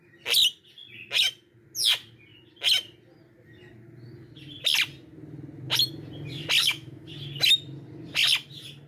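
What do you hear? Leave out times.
Javan myna calling.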